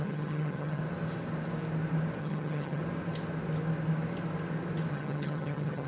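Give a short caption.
Steady machine hum with a strong low tone. Over it come faint small clicks of nuts and screws being handled while a beam mast is fastened to a circuit board.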